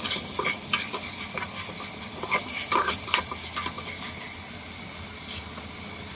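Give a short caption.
Meat and fish pieces coated in spice paste sizzling in a metal pot, with a steady hiss, while a metal spatula stirs them, clinking and scraping against the pot. The clatter comes in two spells.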